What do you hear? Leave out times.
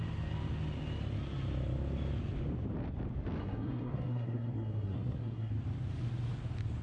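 Quad bike (ATV) engine running steadily under way through muddy puddles, with wind buffeting the microphone and wheels splashing through the mud.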